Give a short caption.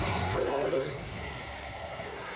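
CSX freight locomotive sounding its horn as it approaches and passes.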